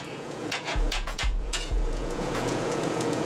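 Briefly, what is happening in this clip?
Eggs sizzling on a steel flat-top griddle.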